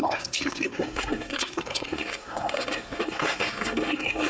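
Close-miked chewing and biting of food with crackly crunching, mixed with a metal spoon clinking and scraping against a glass bowl as the dish is stirred.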